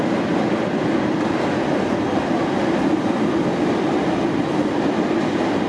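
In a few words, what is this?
train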